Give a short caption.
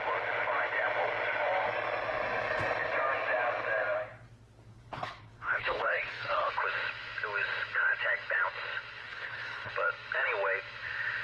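A ham operator talking over a two-meter FM repeater, heard through a VHF radio's speaker as thin, band-limited speech over steady hiss from a weak, distant signal.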